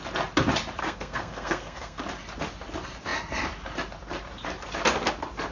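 Betty Winters shake-to-bake plastic pancake mix bottle, filled with milk and powder, being shaken hard by hand: liquid sloshing inside in quick repeated strokes as the batter mixes.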